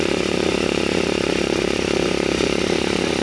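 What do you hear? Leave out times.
High-compression 23 bhp Charger 4V engine of a Monkey bike running at a steady speed, without revving up or down.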